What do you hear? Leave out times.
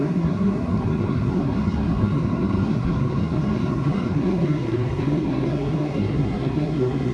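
Boeing 777-300ER cabin noise in flight, heard inside the cabin next to its GE90 engine: a steady rushing drone with a held hum.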